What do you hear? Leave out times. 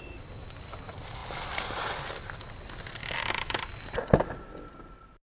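Rotten cashew apples being squashed under a slowly rolling motorcycle tyre on asphalt: faint crushing sounds with a few sharp clicks.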